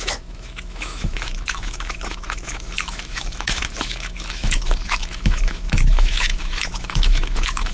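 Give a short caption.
Close-miked mouth sounds of eating: crunching and chewing fried shrimp in many small wet clicks.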